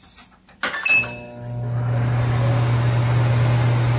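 Microwave oven started from its push-button panel: a click, then a short high beep about half a second in. The oven then starts running with a steady low hum that holds to the end.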